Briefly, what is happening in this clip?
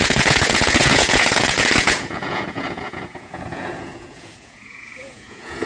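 Firework fountain burning.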